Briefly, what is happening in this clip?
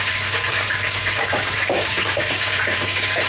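Food frying in hot oil in a wok: a steady sizzle with many small crackles and pops scattered through it.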